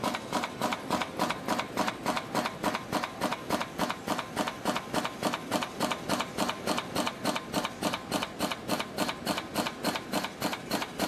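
Servo-driven dual belt tractor feed and pneumatic cutter head cycling fast, feeding thin metal strip and shearing it into blanks. It makes a steady, rapid clacking, about three to four cuts a second.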